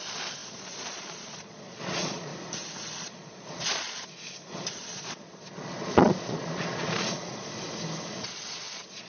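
ArcCaptain Cut 50 plasma cutter hissing in bursts as the torch cuts 3/4-inch steel at 50 A and 60 PSI, stopping and restarting several times, with a single knock about five and a half seconds in. The cut does not go all the way through the plate, which the operator puts down to moving the torch across it too quickly.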